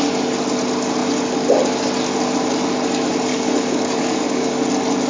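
Aquarium equipment running: a steady pump hum with water trickling and bubbling, and one short blip about one and a half seconds in.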